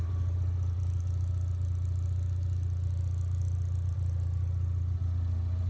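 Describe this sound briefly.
Honda TN-V's 360cc two-cylinder engine idling steadily, a low even hum, with two sharp clicks late on.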